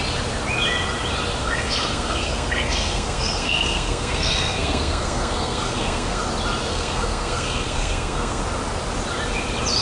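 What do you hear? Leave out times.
Birds chirping and calling, many short calls one after another, over a steady low rumble of outdoor noise.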